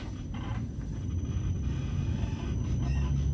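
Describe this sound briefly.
Tram heard from inside the passenger cabin.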